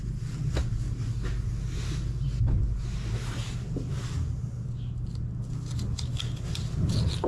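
Small handling noises at a workbench: faint rustling and a few light clicks as fingers work grease onto a small petcock part. One dull thump a little under two and a half seconds in, as the tube of grease is set down on the towel-covered bench. A steady low hum runs underneath.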